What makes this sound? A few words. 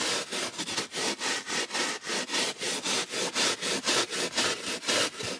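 scrub brush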